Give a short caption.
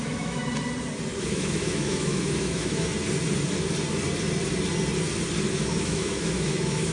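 Giesen W15 coffee roaster's cooling tray running: the fan and rotating stirring arms churning just-roasted beans to cool them make a steady whir and rustle.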